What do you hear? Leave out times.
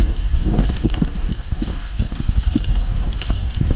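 Underwater ambience.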